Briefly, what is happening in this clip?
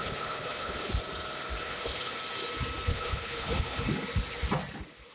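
Vertical machining center's spindle running a pocket cutter through a piston: a steady machining whine with several held tones.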